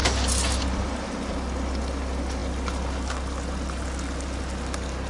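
Hot water running steadily from a tea urn into a cup, with a few light clicks, over a steady low hum.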